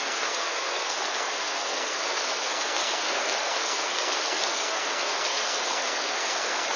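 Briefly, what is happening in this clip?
Light rain falling steadily on a roof and the ground: an even hiss of many small drops that neither builds nor eases.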